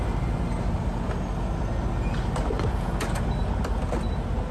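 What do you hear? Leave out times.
Steady low rumble of idling diesel truck engines.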